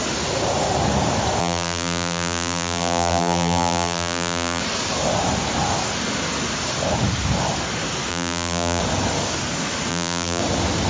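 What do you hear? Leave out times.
Pressure washer lance spraying a steady high-pressure jet of water onto a car's door panels, rinsing off snow foam pre-wash. The hiss of the spray shifts in tone as the jet sweeps across the panels and sills.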